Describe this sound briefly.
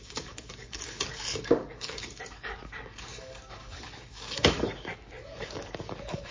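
Steel tape measure being handled: scattered, irregular clicks and knocks as its blade flexes and rattles and the case bumps against the plastic high chair.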